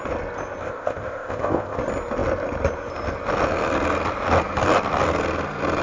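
Electric hand mixer running, its beaters churning butter and powdered sugar into buttercream frosting in a glass bowl with a steady motor hum. It gets louder about halfway through and stops just before the end.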